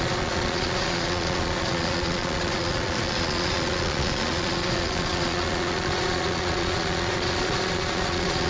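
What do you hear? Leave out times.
Electric motor and propeller of a Bixler 2 RC plane running at a steady cruise, a constant whine of several tones, with air rushing past, as heard from a camera on board the plane.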